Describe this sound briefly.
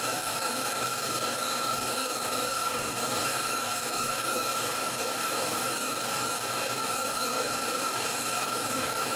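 Myford lathe running steadily at high spindle speed, around 2,100 rpm: an even machine hum with a high, constant whine.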